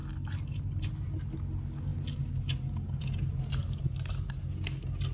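Light, irregular clicks and taps of chopsticks against a ceramic plate and dipping bowl, several a second, over a steady low hum and a thin steady high whine.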